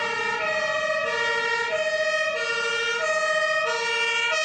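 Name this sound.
fire engine siren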